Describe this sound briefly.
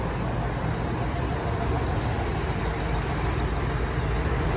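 Stadler GTW diesel railcar running: a steady low rumble with a faint hum.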